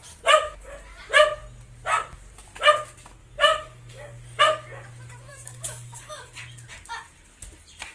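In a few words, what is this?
dog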